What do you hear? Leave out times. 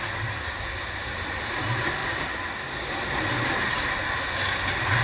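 Light-rail tram rolling over the track directly overhead: wheel rumble with a steady high whine.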